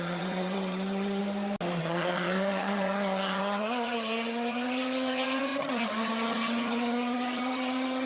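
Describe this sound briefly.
Racing car engines at full throttle up a hill-climb course, the pitch climbing through each gear and dropping back at every upshift. Several cars are heard in turn, and the sound changes abruptly between them.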